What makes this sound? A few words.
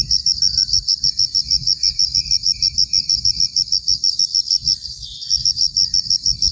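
insect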